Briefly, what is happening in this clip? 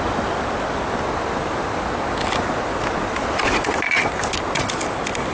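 Handling noise from a handheld camera: scattered sharp clicks and short rustles over a steady background hiss.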